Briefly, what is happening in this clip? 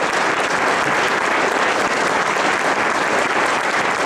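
A large audience applauding loudly and steadily.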